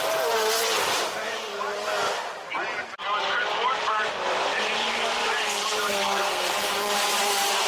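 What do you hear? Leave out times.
Drift cars sliding sideways under power: engines revving hard with rising and falling pitch, over the squeal of spinning, smoking tyres.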